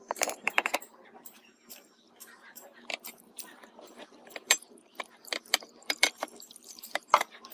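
Scattered sharp clicks and clinks as a rusty steel meat cleaver and a steel cup are handled against a terracotta bowl while the blade is rinsed with poured water. A faint steady low hum sits underneath.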